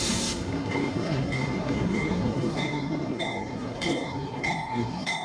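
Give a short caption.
Diesel freight locomotives passing close by, engines rumbling with a steady high wheel squeal.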